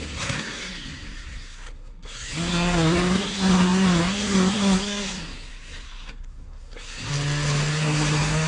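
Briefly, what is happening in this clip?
Makita cordless string trimmer running, its electric motor whining as the spinning line edges long grass.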